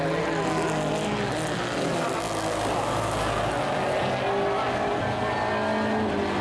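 Several race trucks' engines running together on a short oval, their pitches rising and falling as they accelerate, lift and pass.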